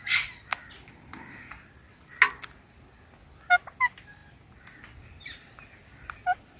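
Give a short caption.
Indian ringneck parakeets giving scattered short chirps and squawks, with a few sharp clicks in between.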